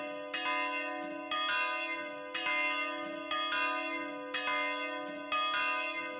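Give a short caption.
Two church bells swinging in their belfry, heard up close, with the clappers striking in a steady peal and each stroke leaving a long ringing hum. The ringing first dies down.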